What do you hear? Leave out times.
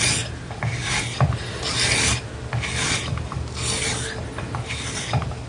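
Gold Dollar 66 straight razor being honed on a Shapton 1500-grit whetstone.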